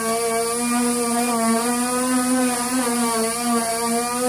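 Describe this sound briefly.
A motor running steadily with a humming whine whose pitch wavers slightly.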